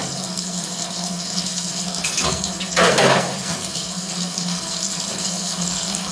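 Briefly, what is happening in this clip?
Hot water poured in a steady stream into a saucepan of coconut-milk curry.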